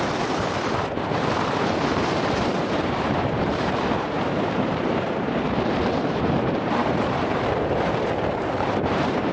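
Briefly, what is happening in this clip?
Volcanic eruption.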